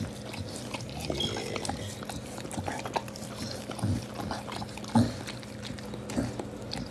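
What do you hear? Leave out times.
Pit bull mother licking and nosing her newborn puppies: scattered short wet licking and sniffing sounds over a steady low hum.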